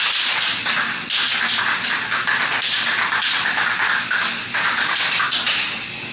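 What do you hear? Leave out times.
Aerosol spray can hissing as lines are sprayed onto a wall.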